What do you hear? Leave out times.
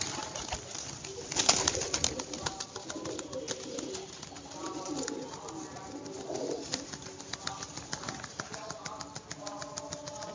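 Rock pigeons cooing and flapping their wings while crowding a hand to peck grain. The wings make rapid flutters throughout.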